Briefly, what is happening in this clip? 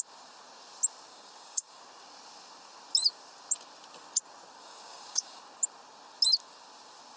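Hawfinches calling.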